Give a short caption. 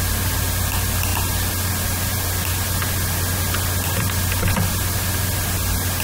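A few faint, scattered clicks from computer input.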